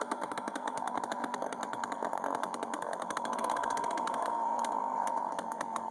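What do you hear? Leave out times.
Strunk Big Timber Pro two-stroke chainsaw running on its own, its engine note wavering up and down.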